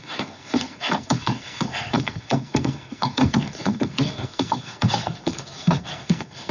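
Footsteps climbing wooden deck stairs, shoes knocking on the wooden treads in an uneven series of about two to three knocks a second.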